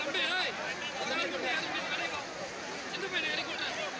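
Several people's voices talking and calling out over one another, some of them high-pitched, over a steady background hiss.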